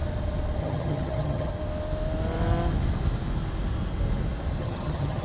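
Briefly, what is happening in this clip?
Honda CBR600RR's 599 cc liquid-cooled inline-four running at a steady cruise, under heavy wind rush on the microphone.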